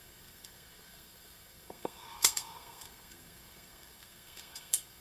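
Small plastic parts of a Mini Brands miniature shopping basket clicking as they are pressed and snapped together. There is a cluster of sharp clicks a little before halfway, the loudest among them, and a few lighter ones near the end.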